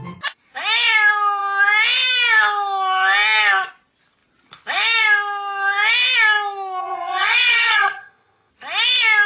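Domestic cat meowing in long, drawn-out calls whose pitch rises and falls several times, in three runs with short pauses between them.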